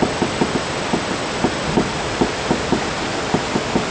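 Stylus writing on a tablet screen: a few soft, irregular taps a second as words are handwritten, over a steady background hiss with a faint high whine.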